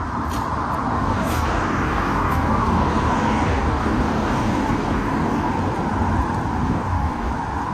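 Street traffic: a passing car's tyre and engine noise over a low rumble, swelling to its loudest about three seconds in and easing slightly after.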